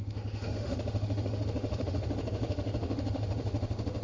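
Honda Rancher 420 ATV's single-cylinder engine running at low trail speed in four-wheel-drive low range, picking up throttle about half a second in.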